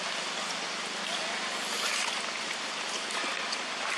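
Steady outdoor background hiss with a few faint, short clicks and rustles.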